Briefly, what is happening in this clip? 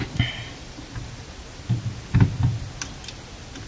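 Irregular clicks and light knocks of a hand tool picking and scraping at darkened, hardened tan glue inside a computer power supply.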